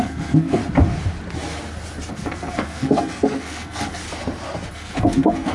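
A Norwex EnviroCloth scrubbing and rubbing against the inside wall of a microwave, in uneven strokes, with firmer strokes about three seconds in and near the end.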